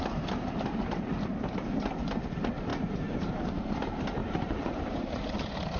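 Heritage railway passenger coaches rolling past at close range: a steady rumble of wheels on the rails, with frequent sharp clicks and clatter from the wheels on the track. The sound cuts off suddenly near the end.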